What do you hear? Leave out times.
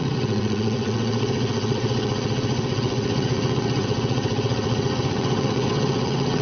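Ford 6.7L Power Stroke V8 turbo-diesel with an H&S single turbo kit and 5-inch exhaust with muffler, accelerating at about quarter throttle.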